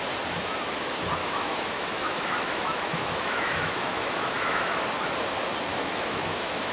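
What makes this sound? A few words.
hiss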